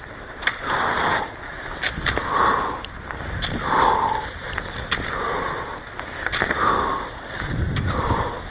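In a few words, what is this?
skis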